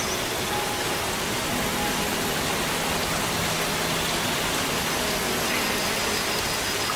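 Steady rushing-water noise of a waterfall and stream, an even hiss with no breaks.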